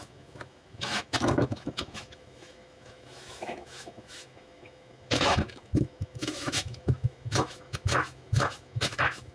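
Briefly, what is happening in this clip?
A chef's knife chopping onion on a plastic cutting board.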